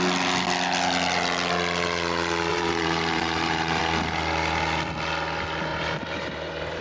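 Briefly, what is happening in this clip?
Single propeller towplane's piston engine running at climb power as it tows a glider past, its pitch falling as it goes by and the sound slowly fading as it climbs away.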